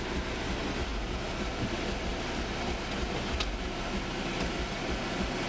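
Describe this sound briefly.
Steady low rumble of a car's engine and cabin noise, heard from inside the car as it creeps forward in a queue.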